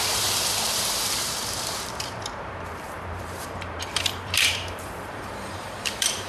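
A folding rotary outdoor clothes dryer being opened: a soft rustling swish as its fabric cover comes off, then several sharp clicks of the hub and arms snapping into place, the loudest a little past halfway.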